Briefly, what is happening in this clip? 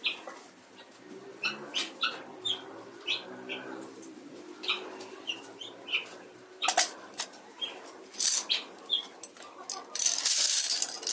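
Helmeted guineafowl flock giving short, sharp chirping calls, scattered irregularly.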